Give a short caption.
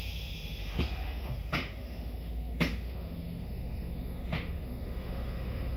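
Diesel passenger train's engine rumbling as the train pulls away from a station platform.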